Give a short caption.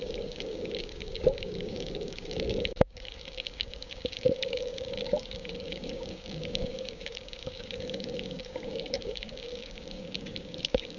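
Underwater sound from a camera below the surface: a steady wash of water with dense fine crackling and popping.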